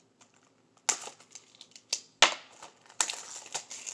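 Plastic shrink-wrap being picked at and peeled off a Blu-ray case: crinkling and crackling with scattered clicks, starting about a second in, with one sharp snap midway and denser crackling near the end.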